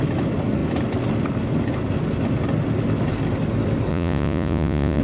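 Steady engine and road noise of a truck cruising along a highway, heard from inside the cab.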